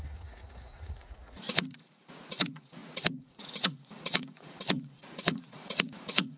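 Wind rumbling on the microphone for under two seconds, then a quick run of sharp smacks, about two a second, each with a short low ring: Precision Ballistics Mako .177 slugs striking the paper target and its board.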